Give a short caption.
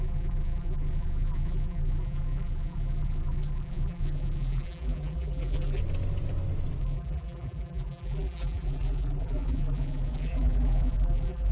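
Hyundai Galloper SUV driving in traffic, heard from inside the cabin: a steady low engine and road rumble.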